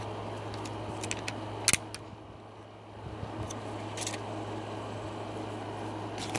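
Handling noise from a phone held close: scattered clicks and taps, the loudest a sharp double click about one and a half seconds in, over a steady low hum.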